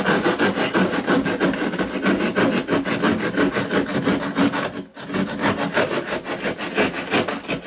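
Hand drywall jab saw cutting through gypsum drywall in quick, rapid strokes along a traced line, with a short break partway through and stopping near the end.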